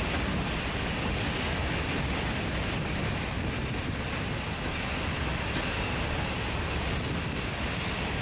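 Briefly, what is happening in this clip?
Covered hopper cars of a Norfolk Southern freight train rolling past close by: steel wheels running steadily over the rails.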